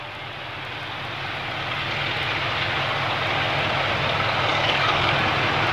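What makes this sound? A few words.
diesel train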